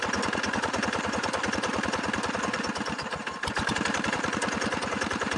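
Horizontal single-cylinder diesel engine of a two-wheel hand tractor running steadily with rapid, even firing beats. It runs with its air filter not yet fitted, having just been restarted after repair. A single sharp knock comes about three and a half seconds in.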